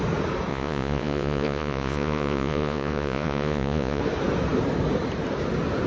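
VIA Rail passenger train's stainless-steel cars rolling along the track below, a steady low rumble mixed with wind on the microphone.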